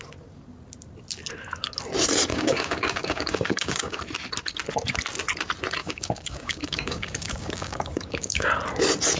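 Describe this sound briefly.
Milk poured from a jug over a strawberry sponge cake in a glass dish, splashing and dripping.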